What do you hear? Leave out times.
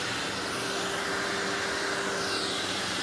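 Upright vacuum cleaner running on carpet.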